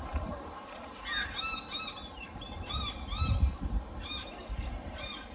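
A bird calling in short, arched chirping notes, mostly in quick pairs, repeated several times over a faint low rumble.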